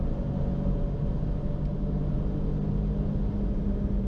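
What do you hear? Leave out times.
Renault Clio 182's 2.0-litre 16-valve four-cylinder engine, heard from inside the cabin at track pace, over a steady low road rumble.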